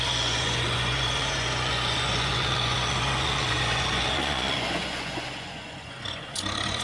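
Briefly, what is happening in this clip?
Kubota M6040SU tractor's four-cylinder diesel engine running under load as the tractor drives through deep mud and water.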